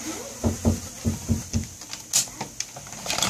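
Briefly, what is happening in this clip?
Canon MV630i MiniDV camcorder's cassette eject being worked: a string of small plastic clicks and knocks from the OPEN/EJECT switch and cover.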